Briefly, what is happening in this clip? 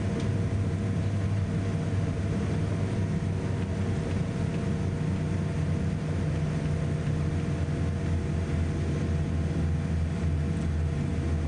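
Steady cabin noise inside a Boeing 787-8 taxiing on the ground: a low rumble from its Rolls-Royce Trent 1000 engines at taxi power, with a few steady hums above it.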